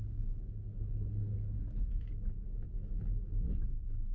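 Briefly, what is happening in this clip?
Steady low rumble and hum of a detachable gondola cabin, heard from inside, as it rolls through the station and out onto the cable. A few light knocks come through the rumble.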